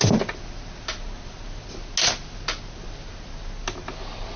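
Front-panel switches and controls of a Unitra Diora Śnieżnik R 502 radio being pressed and turned: a sharp loud click near the start and another about two seconds in, with a few fainter clicks between and after.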